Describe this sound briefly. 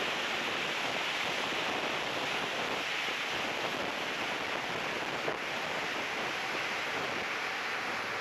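Steady rush of air over an onboard camera on a turbine-powered RC jet in flight, with the thin high whine of its 100 N-class jet turbine that shifts in pitch a few times.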